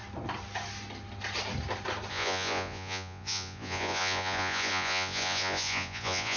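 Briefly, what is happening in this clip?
Flour being put into a mixing bowl for tempura batter.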